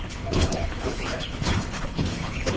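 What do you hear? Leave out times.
Birds giving short repeated calls, over irregular footsteps knocking on a steel mesh pontoon.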